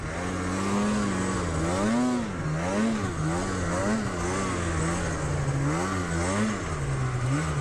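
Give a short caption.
Mountain snowmobile's two-stroke engine revving up and falling back over and over.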